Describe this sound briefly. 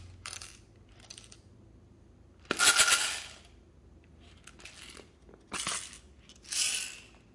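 Small hard plastic objects being handled. A few light clicks come first.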